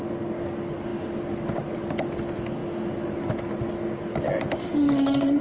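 Computer keyboard and mouse clicks as figures are typed into a spreadsheet, a handful of sharp taps scattered through the middle, over a steady low electrical hum. A short murmured voice comes in about four and a half seconds in.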